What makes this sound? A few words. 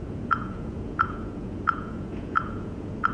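click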